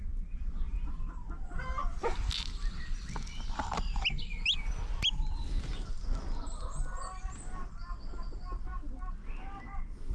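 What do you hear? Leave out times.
Chicks peeping in quick runs of short, high-pitched notes, with a brooding hen clucking lower in between.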